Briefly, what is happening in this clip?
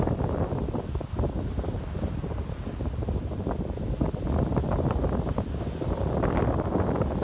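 Ocean surf breaking and washing up a sandy beach among rocks, with wind buffeting the microphone.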